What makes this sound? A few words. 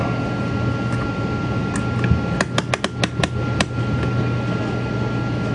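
ratchet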